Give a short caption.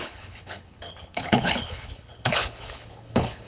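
Steel shovel scraping and scooping through wet cement-sand mortar in a metal wheelbarrow: four rough strokes.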